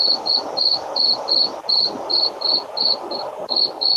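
A cricket chirping steadily and faintly, about three evenly spaced high chirps a second, over a faint hiss.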